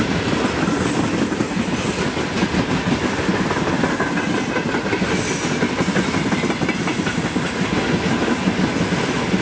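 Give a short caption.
Passenger train hauled by an EP2K electric locomotive running past, wheels clattering steadily over the rail joints.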